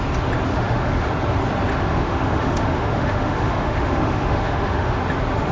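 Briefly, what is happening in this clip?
Steady low road rumble heard from inside the cabin of a Tesla Model X P100D on the move.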